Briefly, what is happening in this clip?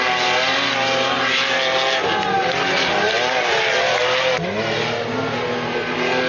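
Nissan Patrol engine revving hard as it climbs a sand dune, held at high revs with the pitch wavering.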